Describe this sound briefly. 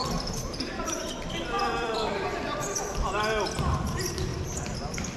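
Indoor futsal game echoing in a sports hall: sharp knocks of the ball being kicked and played, short squeals from shoes on the court, and players' shouts and spectator chatter.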